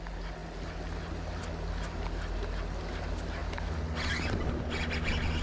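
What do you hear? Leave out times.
River current running over rocky shoals, a steady rushing hiss with a low rumble.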